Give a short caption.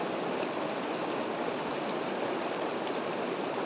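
Shallow, rocky stream flowing over stones: a steady, even rush of water.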